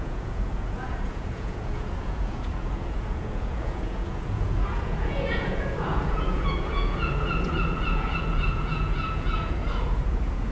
Porto, Travessa Santa Clara - metro train, street ambience
street ambience, metro train crossing on bridge above